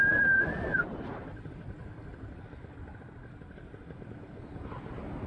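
Wind rushing over the microphone in flight, with a high steady whistle-like tone about a second and a half long near the start that then carries on faintly for another second or so. The rush dips in the middle and swells again near the end.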